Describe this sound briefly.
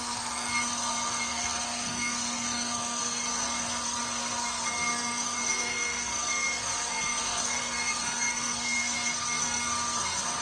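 Handheld leaf blower switching on and running steadily, a continuous whine of its motor and fan with airflow rushing as it blows leaves off a garden bed.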